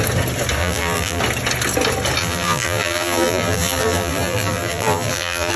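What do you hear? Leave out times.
A pile of live crawfish shifting and clattering in a sorting tray, their shells making scattered sharp clicks amid a wet rustle, over a steady low hum.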